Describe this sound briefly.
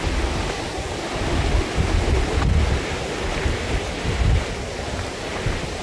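Rocky jungle stream rushing over stones, a steady hiss of running water, with irregular low rumbles of wind and handling on the microphone.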